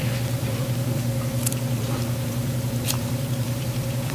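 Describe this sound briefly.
Guinea pigs chewing a carrot and food pellets, a few short crunching bites, over a steady low hum.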